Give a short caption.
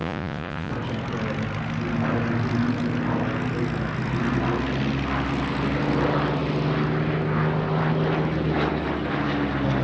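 Single-engine piston propeller aircraft flying overhead.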